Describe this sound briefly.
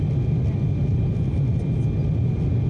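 Jet airliner cabin noise in the climb after takeoff: the engines and rushing air make a loud, steady low rumble, with faint steady whining tones above it.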